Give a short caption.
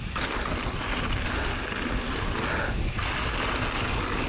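Wind buffeting a mountain bike rider's action-camera microphone while the tyres roll and crunch over a loose gravel trail at speed, in a steady rushing noise with a deep rumble.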